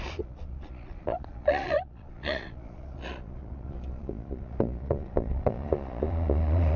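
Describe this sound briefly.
Short gasps and stifled giggles close to the microphone, with scattered small clicks and knocks.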